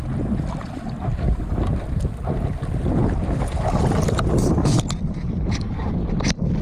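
Heavy wind buffeting the microphone aboard a Sunfish sailboat under way, gusting unevenly. Several sharp clicks and knocks come in the second half.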